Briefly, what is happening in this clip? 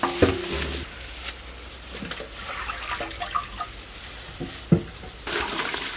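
Mangoes being peeled by hands in plastic gloves.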